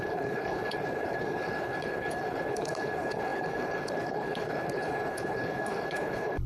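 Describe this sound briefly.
Freshly lit paper-and-pine-kindling fire burning in a wood stove with its door cracked open.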